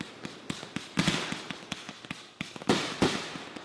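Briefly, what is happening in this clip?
Fireworks going off: a rising hiss.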